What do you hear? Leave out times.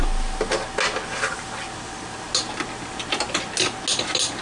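Hand tools and metal parts clicking and knocking against a Vespa scooter's steel body during hand work, in irregular taps.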